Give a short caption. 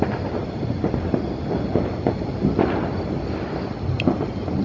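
Fireworks going off here and there: many small, irregular pops and crackles over a steady low background noise.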